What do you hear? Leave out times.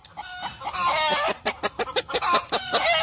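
Hen on her nest clucking in a quick run of short calls, with a few longer drawn-out calls, as a hand reaches under her.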